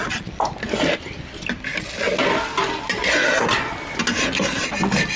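Metal spatula stirring a watery fish curry in an aluminium kadhai, scraping and clinking against the pan at irregular moments.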